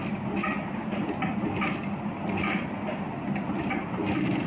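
Sewing machine stitching two layers of fabric along the edge of a stand-collar band, running with a fast, even clatter and a few louder knocks.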